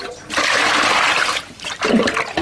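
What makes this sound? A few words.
water splashing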